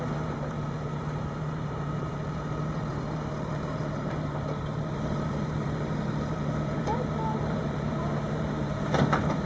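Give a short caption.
Diesel engines of a timber crane and a Fendt tractor running steadily while logs are loaded, with a few sharp knocks of logs being handled.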